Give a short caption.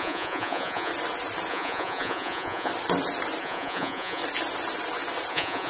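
Frozen potato fries on their first deep-fry in hot oil: a steady sizzle of oil bubbling hard around the fries, with a fine crackle throughout.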